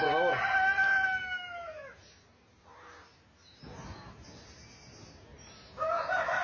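A rooster crowing twice. Each crow starts with a few wavering notes, then holds one long note that drops away at the end. The second crow begins near the end.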